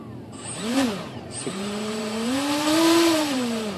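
EMax MT2204 brushless motors with props spinning up under throttle: a short whine that rises and drops about a second in, then a longer whine that climbs in pitch and falls away near the end.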